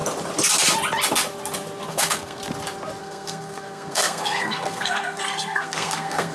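Cardboard box being handled and assembled: rustling and scraping, with a few short, sharp ripping noises, the loudest about half a second in and again near the middle.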